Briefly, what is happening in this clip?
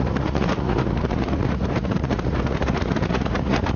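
Motorcycle riding at speed, with heavy wind noise on the bike-mounted action camera's microphone over the engine.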